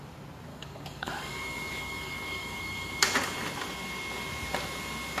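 Canon imageCLASS MF221d laser printer starting a print job: a click about a second in, then a steady high motor whine with a few sharp clicks and clacks as the paper is picked up and fed.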